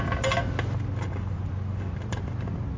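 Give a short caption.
Scattered small clicks and light knocks of hands working electrical wires, plastic wire nuts and a lantern fitting at the top of an aluminum post.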